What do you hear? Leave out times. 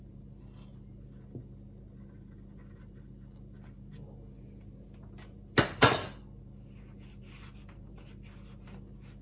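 Scattered clicks and knocks of a utility knife and tape measure being handled on a wooden workbench while coax cable sheath is cut, over a steady low hum.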